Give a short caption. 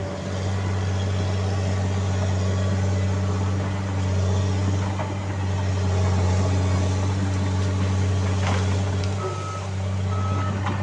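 John Deere 750J-II crawler dozer's diesel engine running steadily as it works.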